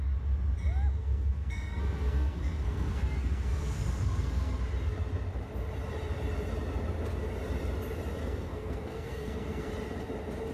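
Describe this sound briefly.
Amtrak passenger train passing close by.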